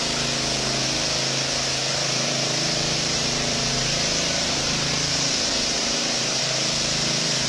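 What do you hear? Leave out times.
Floor-screeding machinery running steadily: an engine's even hum under a constant hiss.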